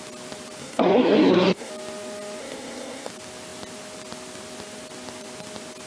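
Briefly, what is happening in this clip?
Steady drone of a Kitfox light aircraft's engine and propeller in flight, heard as an even hiss with a steady hum.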